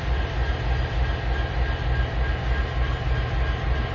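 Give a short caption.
Freight train of covered hopper cars rolling past, a steady rumble with a fast, even clatter of wheels over the rails.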